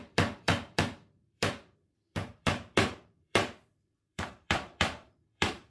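Small cross-pein hammer tapping a steel tapered punch to drive shelf-support pegs into drilled holes in a wooden bookcase side panel. There are about thirteen sharp taps in short runs of two to four, with brief pauses between runs.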